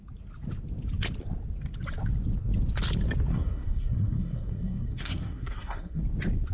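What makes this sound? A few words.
footsteps in water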